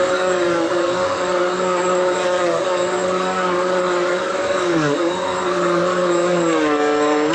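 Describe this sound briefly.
Hoover Swivel XL Pet bagless upright vacuum cleaner running on a doormat with a good belt fitted.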